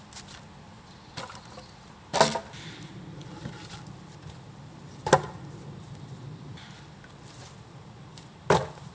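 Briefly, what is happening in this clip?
Damp firewood logs set down hard onto a stack of logs, wood knocking on wood.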